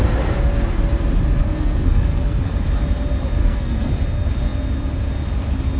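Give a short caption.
Passenger train running on electrified track, heard on board.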